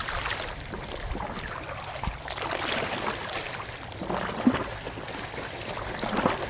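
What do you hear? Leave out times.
Running water splashing and gurgling unevenly.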